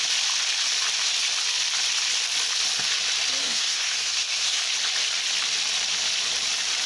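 Spiced chicken pieces deep-frying in a wok of hot oil: a steady, dense sizzle with fine crackling.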